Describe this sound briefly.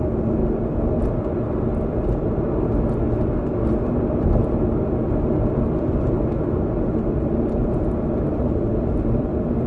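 Steady road and engine noise from inside a moving car's cabin: a low rumble with a steady hum.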